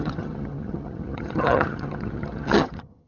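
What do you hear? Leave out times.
Handling noise from a GoPro action camera being carried or stowed: a low rumble of rubbing against the microphone with several louder rustles and bumps.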